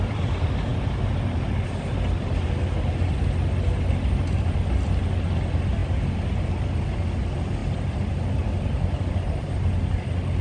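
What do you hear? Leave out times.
Steady low-pitched rumble of outdoor background noise.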